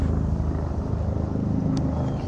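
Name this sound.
vehicle engine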